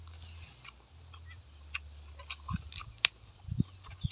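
A person chewing a mouthful of boiled egg and raw leafy greens, with scattered small wet clicks and crunches that come more often in the second half.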